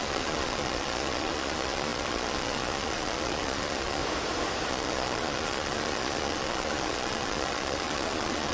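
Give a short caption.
Water pouring over a curved dam spillway and crashing onto rocks in the foaming pool below: a steady, unbroken rushing.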